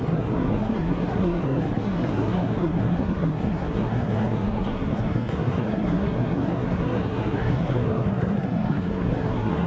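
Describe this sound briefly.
Motorboat engine running steadily on the water, with wind on the microphone.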